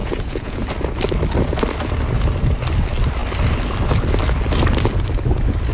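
Mountain bike rolling downhill over a rough dirt and gravel track, heard from a handlebar-mounted action camera: wind buffets the microphone over a steady low rumble. Frequent sharp clicks and rattles come from the tyres striking stones and the bike shaking over the bumps.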